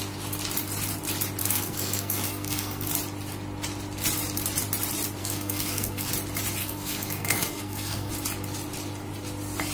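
Wooden rolling pin rolled back and forth over dried coriander seeds on newspaper, with the seeds cracking into halves in an irregular crackle of small clicks and the paper rustling.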